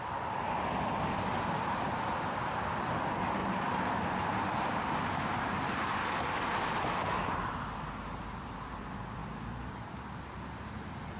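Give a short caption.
Road traffic: a vehicle passes.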